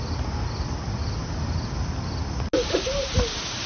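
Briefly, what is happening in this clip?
Outdoor backyard ambience.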